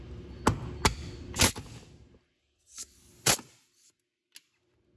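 Sharp metal clicks and clacks as the air dryer's fitting is pushed and worked into a quick-connect air coupler, about six of them, the loudest about one and a half seconds in.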